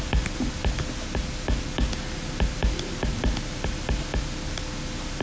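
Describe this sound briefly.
Stylus tip tapping and clicking on an iPad's glass screen while handwriting.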